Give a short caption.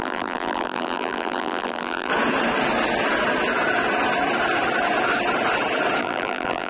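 KL180 feed pellet machine with four rollers, driven by an electric motor, running steadily while pressing oat husk and oat powder into pellets.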